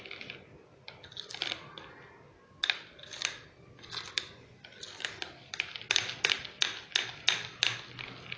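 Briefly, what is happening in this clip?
Spoon clicking and scraping against a small bowl in quick repeated strokes as cocoa powder is stirred into cake batter.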